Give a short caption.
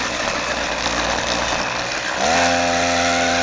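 Small gasoline scooter engine running while riding, purring after its carburettor jets were bored out and cleaned.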